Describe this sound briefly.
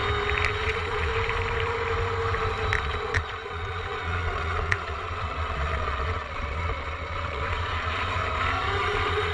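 Electric dirt bike motor whining, its pitch rising and falling with speed, over a heavy low rumble of wind buffeting the microphone.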